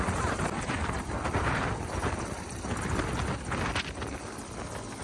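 Helicopter running on the pad: a steady, dense engine and rotor noise, with rotor wash buffeting the microphone.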